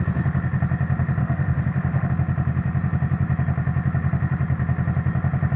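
Motorcycle engines idling at a standstill: a Kawasaki Ninja 650 sport bike and a Victory Jackpot V-twin cruiser side by side, a steady, evenly pulsing low idle.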